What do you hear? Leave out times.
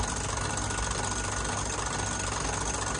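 Electric winch motor running steadily under load, hauling in the davit line to lift the dinghy out of the water.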